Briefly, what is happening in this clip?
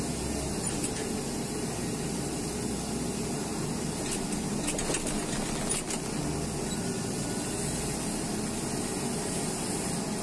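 A John Deere front wheel loader's diesel engine running steadily, heard from inside the operator's cab.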